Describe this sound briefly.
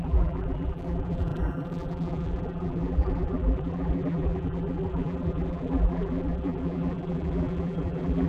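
New York City subway trains in an underground station: a continuous rumble of wheels on track.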